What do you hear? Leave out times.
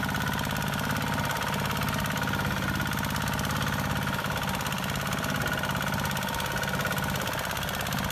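Kubota ZT155 walking tractor's single-cylinder diesel engine running steadily under load as it hauls a loaded trailer through mud.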